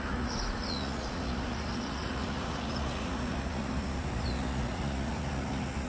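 Outdoor background of distant highway traffic, an even low rumble under a steady hum, with a few short bird chirps about a second in and again about four and a half seconds in.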